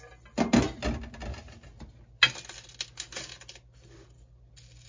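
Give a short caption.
Julienned carrots being tipped into and tossed around a stainless steel frying pan, with chopsticks and utensils knocking and scraping on the metal in irregular clatters.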